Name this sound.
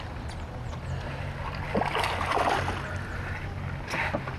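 fish splashing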